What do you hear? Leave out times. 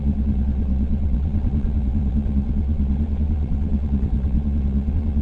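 ATV (quad) engine idling steadily, a loud, even, low pulsing run with no revving.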